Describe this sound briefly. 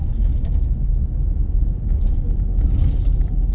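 Steady low rumble of a double-decker bus in motion, heard from inside on the upper deck, with engine and road noise, a faint whine that rises and falls, and occasional light rattles.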